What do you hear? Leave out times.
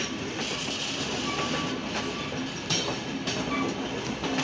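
Indian Railways passenger coaches rolling slowly on the rails, with a steady wheel rumble and clattering over rail joints.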